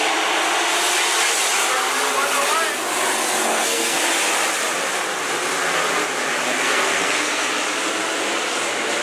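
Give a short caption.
A pack of IMCA sport modified dirt-track race cars with V8 engines racing together, the many engines overlapping and rising and falling in pitch as the drivers lift and get back on the throttle through the turns.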